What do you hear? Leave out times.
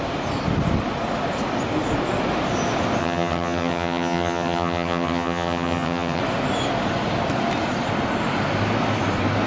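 Street traffic noise: road vehicles passing steadily.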